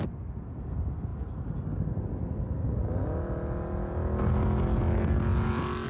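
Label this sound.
car engine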